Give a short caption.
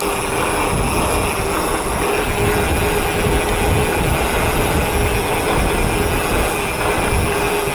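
Riding noise from a mountain bike rolling on asphalt: wind rumbling on the bike-mounted camera's microphone with tyre and road noise.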